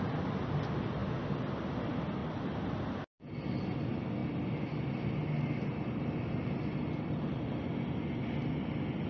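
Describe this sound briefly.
Steady rumble and rush of a Nozomi Shinkansen bullet train running at high speed, heard inside the passenger cabin.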